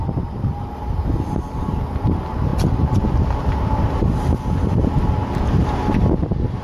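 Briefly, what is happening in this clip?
Wind buffeting the microphone of a camera mounted on a slowly moving ride, an irregular gusty low rumble with rattly flutter throughout.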